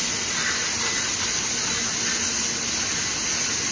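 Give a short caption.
3 kW fiber laser cutter cutting thin carbon-steel sheet: a steady hiss from the cutting head as it traces the pattern.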